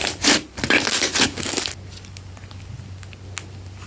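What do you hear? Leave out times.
Hands squeezing and stretching a large mass of glossy slime: sticky clicks, crackles and pops as trapped air squeezes out.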